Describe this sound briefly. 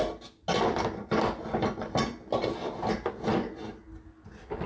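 Cookware and dishes clattering and knocking in a dishwasher's wire racks as they are loaded, with the racks rattling and rolling on their rails.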